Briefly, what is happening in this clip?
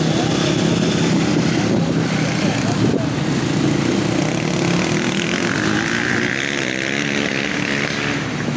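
Takeuchi TB125 mini excavator's diesel engine running while the boom and bucket dig, its pitch shifting as the hydraulics take load.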